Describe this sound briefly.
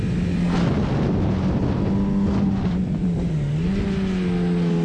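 Kawasaki Ninja ZX-10R's inline-four engine running while riding, its note rising and falling with the throttle, over wind rushing past.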